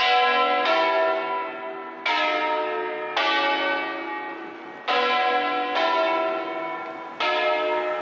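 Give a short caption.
Church tower bells ringing.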